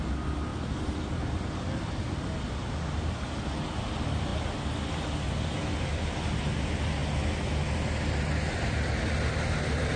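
Diesel engine of a Volvo articulated dump truck running, a low rumble that grows steadily louder as the truck approaches.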